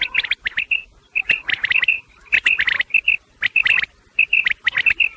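Common quail calling, repeated over and over as a hunting lure: clusters of quick, sharp notes about once a second, interleaved with short clear whistled notes.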